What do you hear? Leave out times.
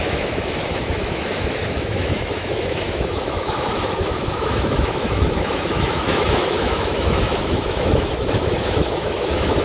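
Ocean surf breaking and washing over lava rock ledges: a continuous rush that swells and eases as waves come in, with wind buffeting the microphone.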